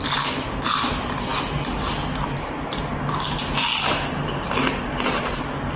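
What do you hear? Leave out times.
Close-miked eating sounds: a person chewing mouthfuls of beef noodle soup.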